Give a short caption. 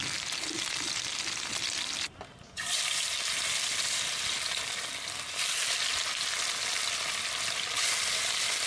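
Tilapia pieces sizzling as they shallow-fry in hot oil in a pan: a steady, loud crackling hiss.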